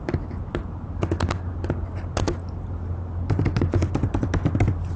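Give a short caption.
Computer keyboard keys clicking as an email address is typed: scattered single keystrokes.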